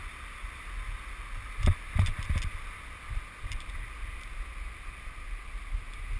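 Bicycle ride picked up by a bike-mounted camera: steady rumble and wind on the microphone, with a cluster of sharp knocks about one and a half seconds in as the bike jolts from the street into a building's entrance hall.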